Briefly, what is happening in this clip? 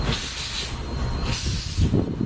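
Steam locomotive and its train rolling away: a steady hiss of steam with a thin high tone, and wheels clicking over the rail joints, slowly growing fainter.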